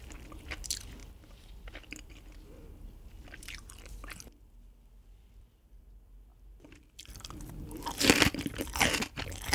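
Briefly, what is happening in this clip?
Close-miked wet crunching and chewing of fresh green onion kimchi with rice in ice water.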